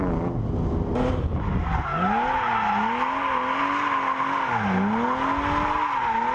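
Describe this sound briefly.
BMW E36 M3's straight-six engine revving hard while drifting.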